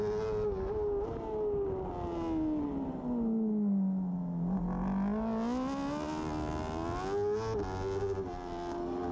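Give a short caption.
BMW S1000RR superbike's inline-four engine at racing revs on a flying lap.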